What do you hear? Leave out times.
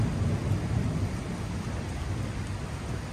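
Steady rain falling on pavement, with rolling thunder rumbling underneath.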